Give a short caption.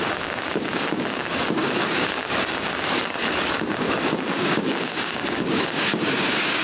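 Aerial fireworks display: a dense, unbroken barrage of shell bursts and crackling, loud throughout.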